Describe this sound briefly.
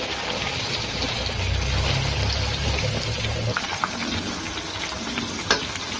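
Fish steaks frying in hot oil in a metal kadai on medium flame, a steady sizzle.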